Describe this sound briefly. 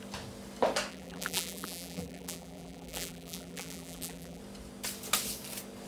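Burmese kittens playing on a tiled floor: irregular clicks, taps and scrabbles of claws and paws on the tiles as they pounce on a feather wand toy, over a steady low hum.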